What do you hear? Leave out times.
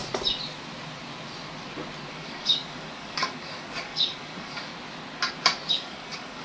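Irregular light metallic clinks and taps of hand tools and parts being handled, over a steady low hiss.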